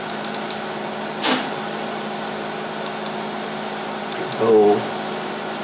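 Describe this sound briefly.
Scattered computer mouse clicks and keyboard keystrokes.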